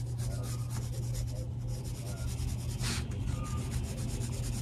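Graphite pencil shading on a paper worksheet: rapid, faint back-and-forth strokes of the pencil lead rubbing over the paper.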